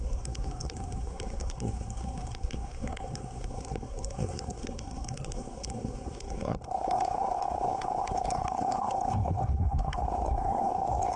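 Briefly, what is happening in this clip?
Underwater sound of shallow water surging over a rocky reef: a low rumble of moving water with constant crackling clicks.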